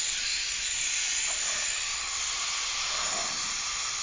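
Dental suction hissing steadily. It switches on abruptly at the start.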